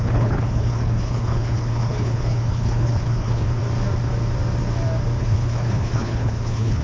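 Small motorboat's engine running steadily under way, a constant low drone, with wind buffeting the microphone and rushing water.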